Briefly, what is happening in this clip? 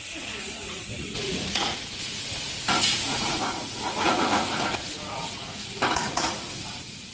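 Mushrooms, chicken and spaghetti sizzling in a nonstick frying pan over a gas burner as they are stirred and tossed with a spatula. The sizzle comes and goes in several stretches.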